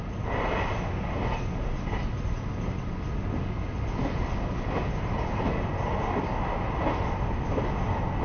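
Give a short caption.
Train running along the rails: a steady low rumble of wheels and running gear with light clatter over it.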